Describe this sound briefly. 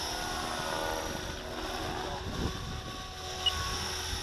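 Radio-controlled model helicopter flying aerobatics overhead: its rotor and motor whine glides up and down in pitch again and again as it manoeuvres and passes.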